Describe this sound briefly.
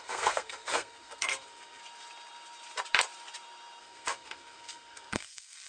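Scattered clicks and knocks.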